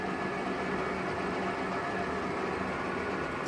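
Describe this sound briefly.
Milling machine spindle motor and gearbox running steadily with a steady hum.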